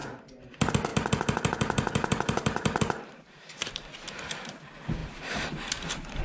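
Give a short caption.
HPA airsoft rifle, a VFC 416C with a Redline N7 engine, firing full-auto close to the microphone.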